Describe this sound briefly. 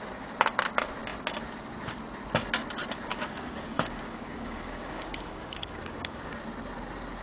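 Brass parts of an antique Kienzle Vienna wall clock being handled: scattered clicks and light metallic knocks at irregular intervals.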